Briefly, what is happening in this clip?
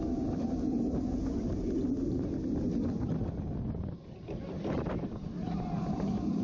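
Steel B&M wing coaster train running along its track at speed: a loud rolling rumble from the wheels, with wind buffeting the microphone.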